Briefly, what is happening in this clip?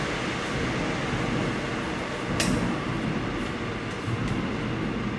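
Steady rumble and hiss of a subway station platform.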